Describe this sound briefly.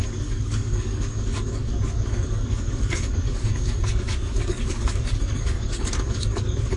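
Newborn puppies suckling at their mother dog, with small wet clicks and smacks scattered throughout. Underneath runs a steady low rumble and a faint high whine.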